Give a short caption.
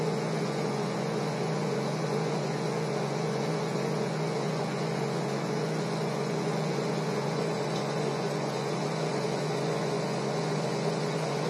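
Induction cooktop running with a steady electrical and fan hum, under a lidded pot of water and drumsticks simmering.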